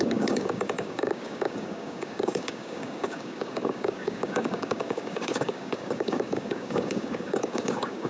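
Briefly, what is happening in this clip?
Stylus tip tapping and scratching on a tablet's glass screen: many quick, faint clicks at an uneven pace.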